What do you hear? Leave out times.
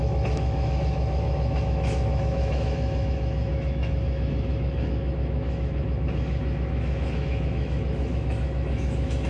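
Passenger train running on steel rails, heard from aboard a coach: a heavy steady rumble with a steady wheel-flange squeal as the train rounds a curve.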